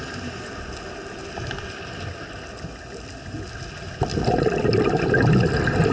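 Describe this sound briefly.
A scuba diver breathing through a regulator, heard underwater.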